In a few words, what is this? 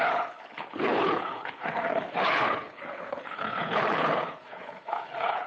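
tiger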